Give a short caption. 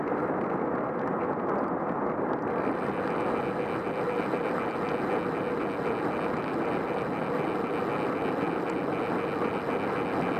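Steady rushing noise of a bicycle riding on wet roads in the rain, wind and tyre spray on the microphone.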